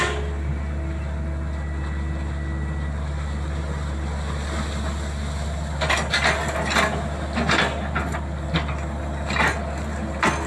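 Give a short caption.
Excavator diesel engine running steadily while the machine digs and reaches into brush in wet peat, with frequent sharp knocks and cracks.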